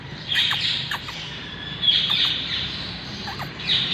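Birds chirping in three loud bursts, near the start, about two seconds in and near the end, with short downward-sliding calls between them.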